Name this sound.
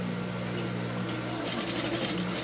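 sewing machine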